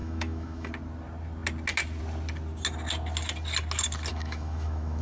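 Small metal hardware clicking and clinking as bolts and washers are handled and fitted through a solar panel's aluminium frame to fix a mounting bracket. There is a cluster of sharp clicks from about two to four seconds in, over a steady low hum.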